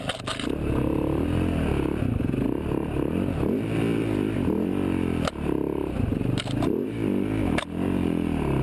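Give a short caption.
Enduro dirt bike engine revving up and down continuously under the rider as it is ridden hard along a rough forest trail, with a few sharp knocks and clatters from the bike over the bumps.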